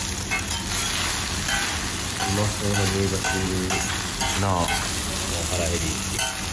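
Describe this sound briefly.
Negiyaki batter with chopped green onions sizzling on a hot steel teppan griddle.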